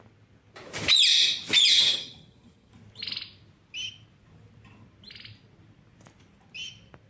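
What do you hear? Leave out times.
Caged aviary birds giving short, high chirping calls, mostly in clusters of two or three with pauses between and scattered single chirps.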